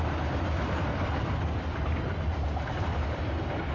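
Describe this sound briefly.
Train cars rolling past on the rails, a steady low rumble that holds at the same level throughout.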